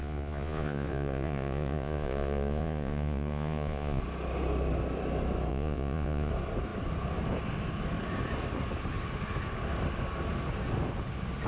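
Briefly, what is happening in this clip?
Riding a motor scooter through city traffic: the scooter's small engine running at a steady cruise, with a strong low rumble of wind on the microphone and surrounding car traffic.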